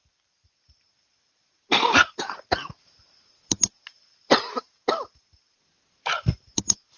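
A man coughing and clearing his throat in three short clusters, with a few sharp clicks about three and a half seconds in and near the end.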